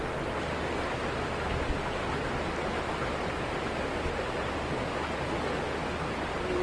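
River water rushing steadily over rocky rapids. Near the end a woman's humming begins, one held note that slowly falls in pitch.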